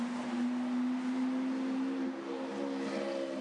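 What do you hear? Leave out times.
Lamborghini Aventador SV V12 engines running at low revs in slow traffic.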